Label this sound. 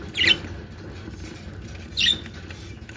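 budgerigar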